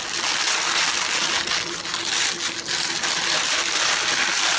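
Tissue-paper wrapping crinkling and rustling as hands unfold it from around a package, a continuous run of small crackles.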